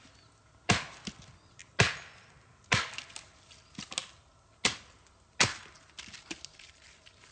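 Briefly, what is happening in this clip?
Small axe chopping wood.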